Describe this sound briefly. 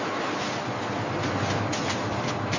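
Textile mill machinery running.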